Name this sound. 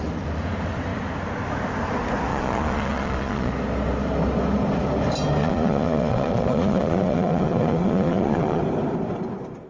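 tram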